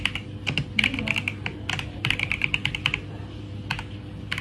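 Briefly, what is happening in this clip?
Typing on a computer keyboard: irregular runs of quick key clicks broken by short pauses.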